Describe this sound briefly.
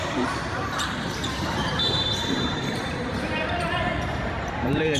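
Basketball bouncing on a wooden gym court amid players' and spectators' voices echoing in a large hall. There are a few short high-pitched squeaks.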